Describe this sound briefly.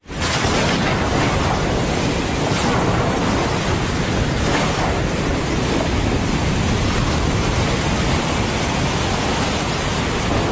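Torrential rain: a loud, dense, steady hiss that swells now and then.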